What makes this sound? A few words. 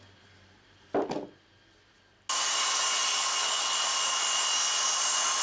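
circular saw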